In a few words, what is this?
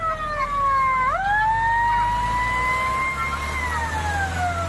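siren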